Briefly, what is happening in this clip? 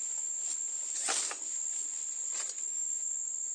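Bamboo stems and leaves rustling and snapping as they are handled.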